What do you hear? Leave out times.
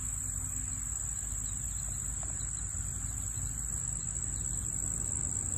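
Insects in the grass trilling in one unbroken high-pitched drone, steady throughout, with a low rumble beneath.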